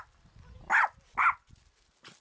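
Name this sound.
dog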